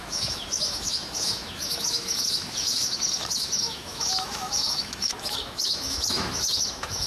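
Small birds chirping outdoors: a rapid, continuous run of short, high-pitched chirps.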